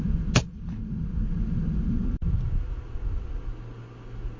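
One sharp shot of a moderated FX Impact M3 .25 air rifle about half a second in, over a steady low rumble.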